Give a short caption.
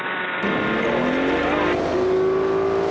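A motor speeding up.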